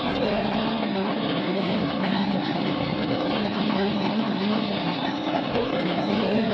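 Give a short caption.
Ski boat's engine running steadily at towing speed, a constant drone, over the hiss of spray kicked up by a barefoot water skier on the water.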